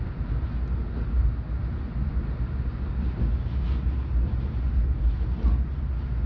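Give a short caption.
JR Joban Line commuter train running, heard from inside the carriage: a steady low rumble with scattered clicks of the wheels over the rail joints.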